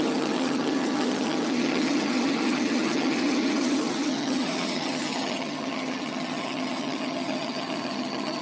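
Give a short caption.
Diesel engine of a concrete mixer truck running steadily.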